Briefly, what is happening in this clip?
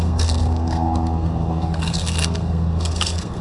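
Metal fishing pliers clicking and scraping against a jerkbait's treble hooks in a caught peacock bass's mouth as the hooks are worked free, in a few short bursts over a steady low rumble.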